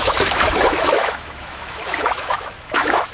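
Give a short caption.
Shallow river water lapping and splashing at the shore, with wind rumble on the microphone.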